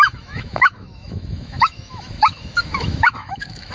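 Dog on a leash giving five sharp, high-pitched yips in about four seconds, with softer whines between them: impatient, frustrated barking at being held back from chasing the lure.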